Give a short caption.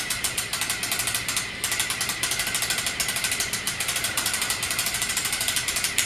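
Small geared motor running steadily, its gears giving a fast, even ticking over a thin steady whine.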